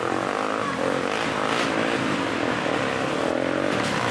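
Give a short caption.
Enduro dirt-bike engines revving up and down as the bikes ride through a shallow stream, with water splashing.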